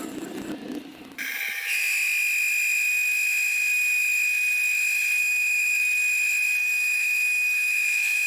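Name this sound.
lathe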